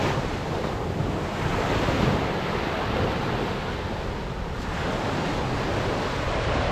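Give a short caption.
Small surf washing onto the shore in repeated swells, mixed with wind buffeting the microphone.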